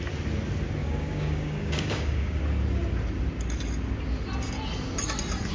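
Steady low rumble of road traffic, with a few short clicks and clinks about one and a half, three and a half and five seconds in.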